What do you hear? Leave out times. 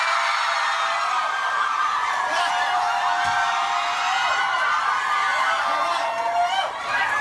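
A crowd cheering and screaming, many high voices at once.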